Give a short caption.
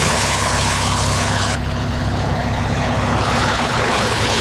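A vehicle engine running steadily at idle, a low even hum.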